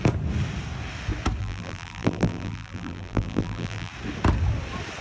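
Aerial fireworks display: shells bursting in the sky with about nine sharp bangs at irregular intervals, over a steady noisy background between the bangs.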